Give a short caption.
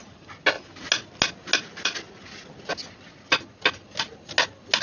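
Kitchen knife slicing button mushrooms on a stone countertop: sharp clicks of the blade striking the stone at an uneven pace.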